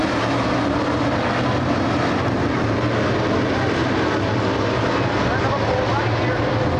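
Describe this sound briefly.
A field of Crate Late Model dirt-track race cars, running GM 602 crate small-block V8 engines, racing at speed. Several engines rise and fall in pitch in overlapping waves, making a loud, unbroken din.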